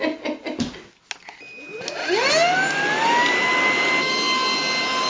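Ultenic U12 cordless stick vacuum cleaner switched on: its motor spins up with a rising whine about one and a half seconds in, then runs steadily with a high whine.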